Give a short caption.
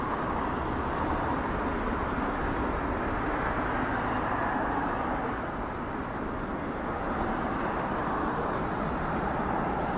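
Twin-engine jet airliner's turbofans running at takeoff thrust on the takeoff roll: a steady rushing noise with a low rumble underneath, swelling slightly now and then.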